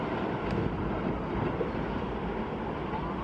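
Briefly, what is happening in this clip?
New York City subway train running, a loud steady rumble and rail clatter.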